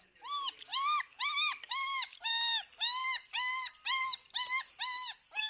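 A dog whining and crying in a quick run of short, high cries, each rising and falling in pitch, about two a second.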